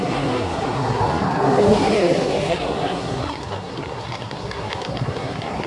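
Road traffic passing on a dual carriageway, heard as a steady rush, with wind blowing over the microphone.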